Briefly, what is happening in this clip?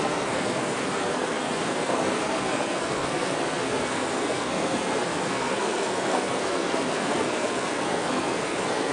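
A small waterfall spilling over rock into a plunge pool, a steady rush of falling and splashing water.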